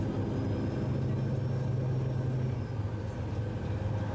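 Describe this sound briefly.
Heavy truck's engine running steadily as it drives, heard from inside the cab as a low, even hum over road noise.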